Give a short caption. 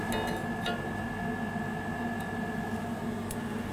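Steady low machinery hum with a faint high-pitched whine running through it, and a few faint clicks and taps scattered across it.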